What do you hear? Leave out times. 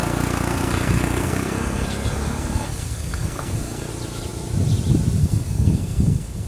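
Motorbike-drawn tuk-tuk running along a dirt road.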